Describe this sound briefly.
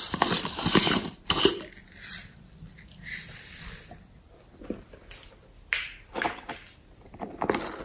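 Small plastic containers being handled by hand: lids twisted and popped open, plastic scraping and clicking, and toppings shaken out of a jar onto slime. It comes as scattered short rustles and clicks with pauses between them.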